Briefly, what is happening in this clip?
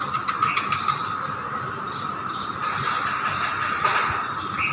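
Birds chirping and calling: short high chirps scattered throughout and, now and then, a curved falling call, over a steady high thin tone.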